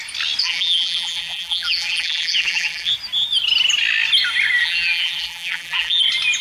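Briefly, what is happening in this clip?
A chorus of many small birds chirping and calling at once.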